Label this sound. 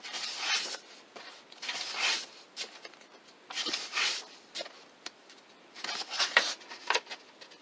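book pages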